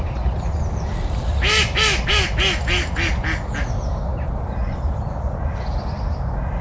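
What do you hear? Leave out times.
A duck quacking a quick run of about eight quacks, each fainter than the one before.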